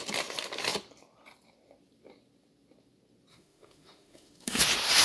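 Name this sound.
crunching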